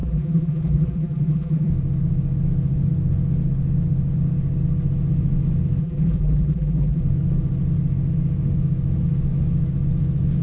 Fangliao Township, Pingtung County - Tze-chiang limited express
Diesel Multiple Unit, In the train compartment
Binaural recordings, Sony PCM D100+ Soundman OKM II